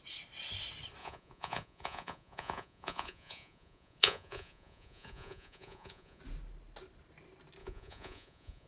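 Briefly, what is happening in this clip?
Scattered clicks, taps and knocks of objects handled on a table and of the phone being moved.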